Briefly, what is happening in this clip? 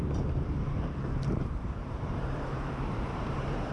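Wind rushing over the microphone of a camera on a moving bicycle, with city traffic going by.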